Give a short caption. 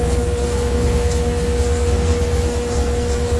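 Steady electrical hum: a constant tone with fainter overtones above a low rumble, unchanging throughout; background room tone with no work sound.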